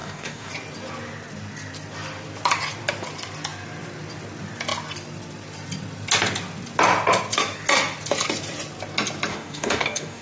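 A steel spoon scrapes dry-coconut paste out of a stainless steel mixer jar, and a ladle clinks and scrapes against a stainless steel pressure cooker as the paste is stirred into the masala. The clinks and scrapes are scattered, with the loudest cluster about two-thirds of the way through.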